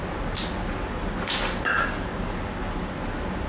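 Two brief swishes of a paintbrush being stroked across canvas, then a sharp clink with a short ring about one and a half seconds in, the loudest sound.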